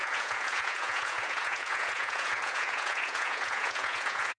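Audience applauding steadily after a live band number; the applause cuts off suddenly about four seconds in.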